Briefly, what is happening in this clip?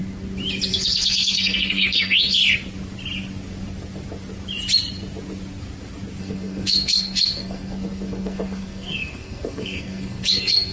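Several woodland birds calling.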